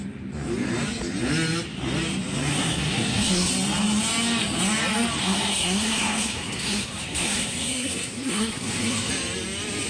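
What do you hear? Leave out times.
Several motocross dirt bikes revving on the track, their engine notes rising and falling and overlapping as the riders work the throttle through corners and jumps.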